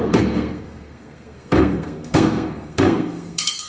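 A child hitting a small toy drum with a pair of drumsticks: about six hard, ringing strikes at uneven intervals. A bright metallic jangle follows the last strike near the end.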